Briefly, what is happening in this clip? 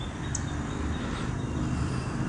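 Outdoor ambience.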